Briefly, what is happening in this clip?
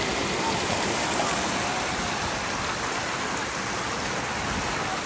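Swollen, fast-flowing river in flood, rushing and churning in whitewater past a footbridge.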